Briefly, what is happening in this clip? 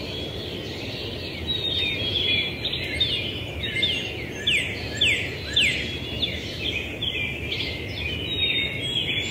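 Recorded birdsong played as the dance's soundtrack: many birds chirping in quick, downward-sliding calls over a steady background hiss.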